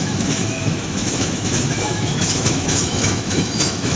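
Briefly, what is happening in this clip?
Train moving through the station tracks and coming closer. It starts with high wheel squeal.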